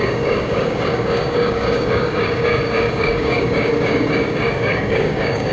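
A model train led by a New York Central GP7 model diesel locomotive running along its track, heard from a car at the rear of the train: a steady rolling rumble and hum that keeps on without a break.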